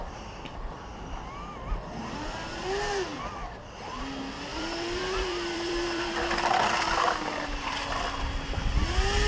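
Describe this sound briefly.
RC airboat's brushless electric motor and propeller whining as it runs over snow.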